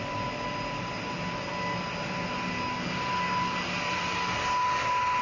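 F586HC high-speed edge banding machine running: a steady high whine over a hiss from its motors and cutting units. The hiss grows louder near the end.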